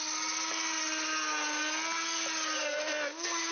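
Handheld stick blender running steadily while puréeing raspberries, a constant motor whine whose pitch wavers slightly about three seconds in.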